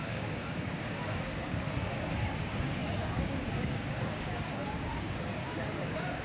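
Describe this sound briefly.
Steady rush of falling water from a waterfall into a swimming pool, under the overlapping chatter of a crowd of people.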